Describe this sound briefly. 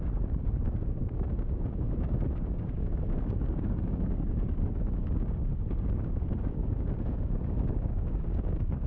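Wind buffeting the microphone on a moving motorcycle: a loud, steady roar, mostly low, with the motorcycle's engine and road noise underneath.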